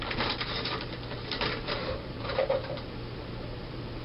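Clear plastic packaging crackling and clicking in the hands as it is worked open and a PCI Express FireWire card is slid out, a few sharper crackles among soft scattered ones, over a low steady hum.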